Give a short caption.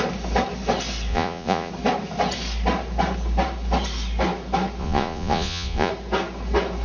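Darjeeling Himalayan Railway B Class 0-4-0 saddle tank steam locomotive pulling away with its train.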